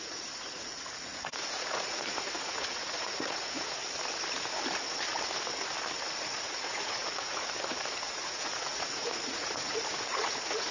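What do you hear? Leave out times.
Intermittent splashing and sloshing of shallow muddy water as someone wades and works through it by hand, over a steady chirring insect chorus.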